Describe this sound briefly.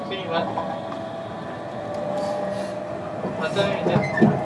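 Onboard running sound of a JR Kyushu 305 series electric train in its motor car.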